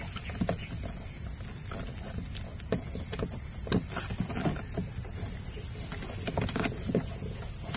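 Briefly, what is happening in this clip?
Scattered light clicks and taps of a screwdriver turning the screw of a car's interior door handle, over a steady high hiss.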